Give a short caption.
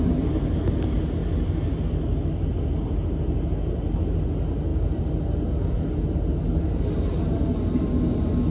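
Steady low rumble inside a Great Western Railway diesel multiple unit carriage.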